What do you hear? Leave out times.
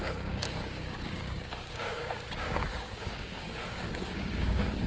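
Mountain bike rolling over a rocky dirt trail: wind buffeting the microphone over a low tyre rumble, with scattered sharp clicks and rattles from the bike over rocks.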